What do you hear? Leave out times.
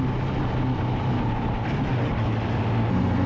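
Snowmobile engine running at speed, mixed with wind noise.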